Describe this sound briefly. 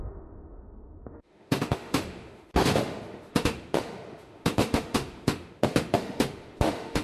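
A multi-shot aerial firework cake firing: a rapid string of launch bangs and bursting cracks, packed into dense runs, with two softer, duller stretches between them.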